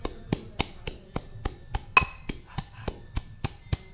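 Metal pestle pounding chopped green chillies in a small metal cup, an even run of sharp knocks about four a second, some with a brief metallic ring, the loudest about two seconds in.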